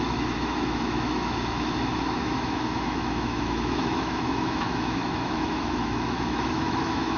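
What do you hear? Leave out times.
JCB backhoe loader's diesel engine running at steady working revs while the backhoe arm digs soil and swings it into a dump truck.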